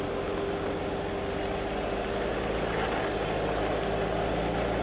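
Mercedes-Benz G-Class SUV running at low speed as it crawls over rocks, a steady engine and drivetrain rumble. The sound cuts off suddenly near the end.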